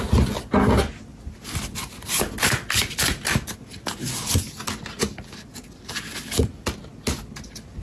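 Tarot cards being handled and dealt onto a table: irregular light clicks and taps of card stock with a few short swishes of cards sliding.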